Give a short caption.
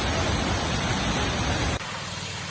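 A torrent of floodwater rushes over the road as a loud, even rush.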